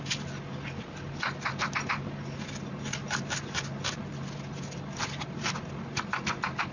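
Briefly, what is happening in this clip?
Knife chopping an onion on a wooden cutting board in short runs of sharp strikes, over a steady low hum.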